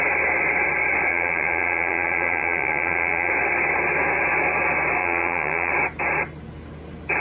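Icom IC-7300 transceiver's speaker hissing with 10-metre band static on upper sideband, an even hiss narrowed by the receive filter. About five and a half seconds in it cuts out, then comes back twice in short bursts.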